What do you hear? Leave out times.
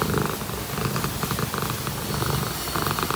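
A Dragon Li (lihua) tabby cat purring steadily while its chin is scratched.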